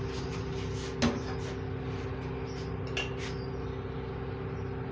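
A steady low hum runs throughout, with a light knock about half a second in and a couple of faint clicks as a metal kadhai is lifted off the gas stove.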